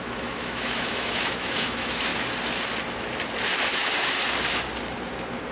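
Fabric play tunnel rustling and crinkling as a puppy scrambles inside it, swelling to its loudest for about a second near the middle before fading.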